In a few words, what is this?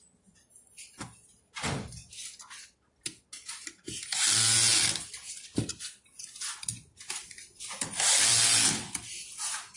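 cordless drill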